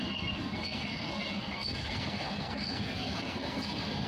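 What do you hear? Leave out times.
Loaded coal cars of a long BNSF coal train rolling past at steady speed.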